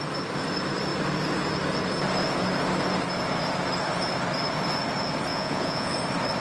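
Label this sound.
road milling machine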